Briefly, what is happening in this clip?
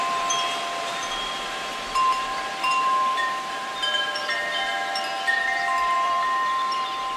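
Wind chimes ringing: metal chimes struck at irregular moments, each note ringing on so that several pitches overlap.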